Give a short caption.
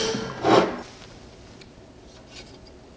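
Hand tools and loose metal parts clinking and scraping on a Briggs & Stratton 5HP flathead engine block as it is taken apart: scattered sharp clicks.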